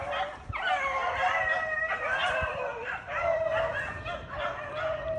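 A pack of beagles baying as they run a rabbit, many hound voices overlapping in a continuous chorus of drawn-out cries.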